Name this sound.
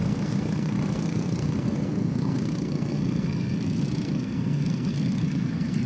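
kart engine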